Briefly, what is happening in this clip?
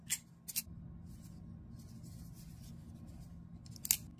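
Kizer Escort folding knife being worked in the hand.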